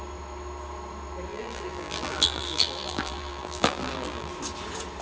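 Tennis ball being struck by rackets and bouncing on an indoor hard court during a rally. About five sharp knocks come in the second half, the loudest about three and a half seconds in, with a couple of short high squeaks.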